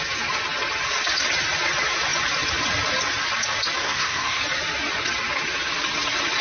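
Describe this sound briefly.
Dill-leaf and onion pakora batter deep-frying in hot oil in a kadai.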